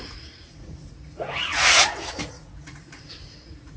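A glue tube's nozzle scraping along the groove of a fencing foil blade: a short rasping hiss about one and a half seconds in, swelling for about half a second and ending with a couple of small clicks.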